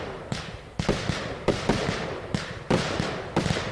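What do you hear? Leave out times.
Zena Golden Box firework battery firing.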